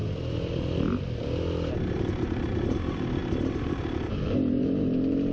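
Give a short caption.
Yamaha WR250F four-stroke single-cylinder trail bike engine, heard close from the rider's seat, revving up and down over and over as it is ridden along rough dirt tracks. The sound changes abruptly a few times.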